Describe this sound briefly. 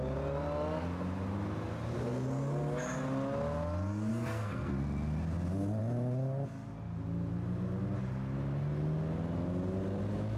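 Modified performance cars, among them a Mitsubishi Lancer Evolution and a Nissan S14 Silvia, accelerating hard one after another. Their engines rev up with rising notes that drop back at each gear change, and there are a few short sharp cracks.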